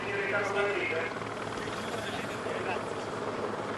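A steady, low engine drone from the race vehicles around a climbing cyclist, heard through the live broadcast sound, with faint voices in the first second or so.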